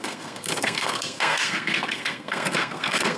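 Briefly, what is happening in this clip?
SATA data cables being unplugged from hard drives and pulled out of a computer case.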